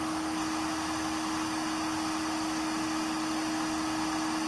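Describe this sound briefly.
A bee vacuum's motor running steadily with a constant hum while bees are drawn into its cage.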